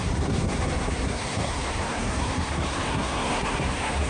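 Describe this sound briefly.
Road traffic on a rain-soaked street: steady hiss of car tyres on wet asphalt over engine rumble.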